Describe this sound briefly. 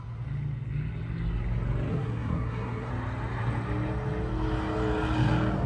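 Car engines revving hard and tires spinning and squealing on asphalt during burnouts and donuts.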